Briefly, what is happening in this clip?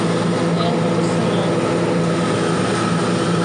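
A steady engine hum at idle, with street noise.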